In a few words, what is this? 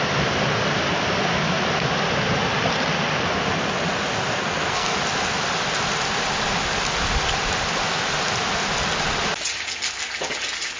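frying eggs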